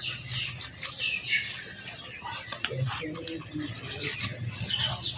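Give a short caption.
Goat kids tearing and chewing long green leafy fodder, a steady run of crunches and rustles. Small birds chirp repeatedly in the background, in short falling calls.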